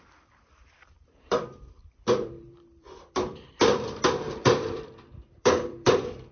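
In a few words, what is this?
hammer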